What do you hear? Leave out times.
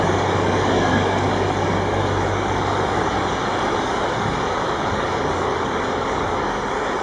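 Freight wagons loaded with shipping containers roll past on the rails with steady wheel noise.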